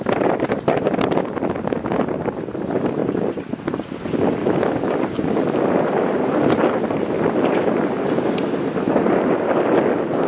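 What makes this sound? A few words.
wind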